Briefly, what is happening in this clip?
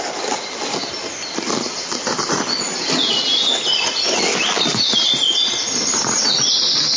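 Outdoor ambience with birds singing in short high trills, several times.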